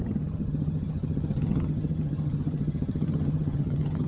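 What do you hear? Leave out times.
ATV engine heard from on board the quad, running continuously while riding a dirt trail, its pitch rising and falling several times as the throttle is opened and eased off.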